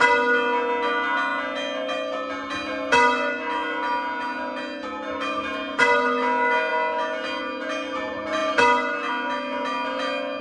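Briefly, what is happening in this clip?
Hand-rung church bells of a four-bell Italian concerto, the largest tuned to A3.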